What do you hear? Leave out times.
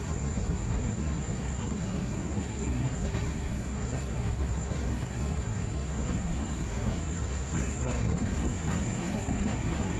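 Passenger train running on the rails, heard from an open coach door.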